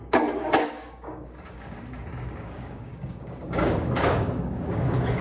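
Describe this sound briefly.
Sectional steel garage door, its springs removed so it hangs as dead weight, being lowered by hand.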